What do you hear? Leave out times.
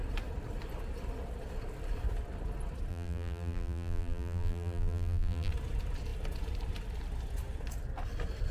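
Steady low rumble and wind buffeting the microphone while riding a mamachari city bicycle, with scattered faint clicks and rattles.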